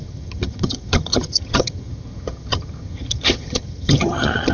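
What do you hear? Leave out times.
Fishing tackle being handled: a string of small irregular clicks and clinks from the rod and baitcasting reel.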